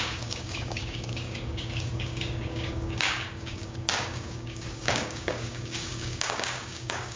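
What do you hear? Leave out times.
Footsteps on a floor covered in bubble wrap: irregular plastic crinkling with sharp crackles and pops as the sheets are trodden on.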